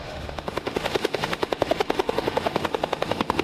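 Helicopter rotor blades chopping with a rapid, even beat while the helicopter lifts a slung load. The beat fades in under a second in and then holds steady.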